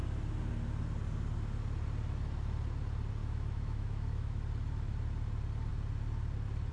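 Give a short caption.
A motor vehicle on the move: a steady engine drone with road noise.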